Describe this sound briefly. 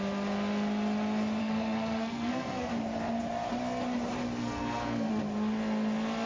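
Alfa Romeo GT 2000 Veloce's twin-cam four-cylinder engine driven hard, heard from the cockpit. Its pitch climbs steadily and falls sharply, again and again, as the revs rise and drop through the run.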